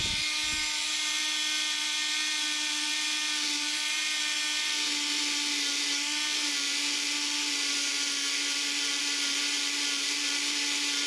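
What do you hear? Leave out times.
Dremel rotary tool with a right-angle attachment and cutoff wheel running at steady high speed, a loud whine that dips briefly in pitch a few times as the wheel grinds set-screw flats into a brushless motor's shaft.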